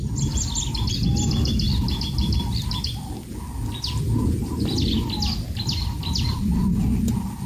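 A small songbird singing quick runs of high chirping notes, one run of about three seconds and then, after a short pause, another of about two seconds, over a steady low rushing noise.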